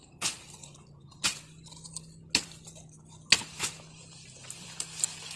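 Blade chopping through weeds and brush: five sharp cuts about a second apart, then a couple of seconds of leaves and brush rustling and crackling as cut growth is pulled away.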